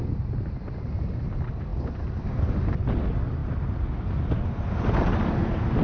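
Heavy wind buffeting on a bike-mounted camera's microphone at high cycling speed, with a constant low rumble. About five seconds in, a rushing swell rises as a semi truck passes close by.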